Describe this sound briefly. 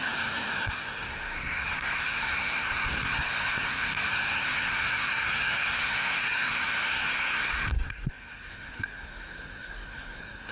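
A military cargo truck's engine running steadily.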